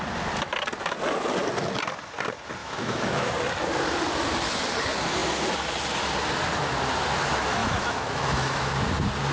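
Skateboard on wet asphalt: a few sharp knocks of the board in the first seconds, then the wheels rolling with a steady hiss. A low engine hum comes in near the end.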